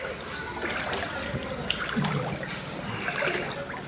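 Shallow muddy floodwater splashing and trickling.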